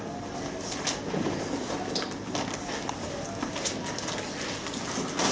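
Bible pages being turned and rustled while people look up a passage: scattered soft paper rustles and light clicks over quiet room noise.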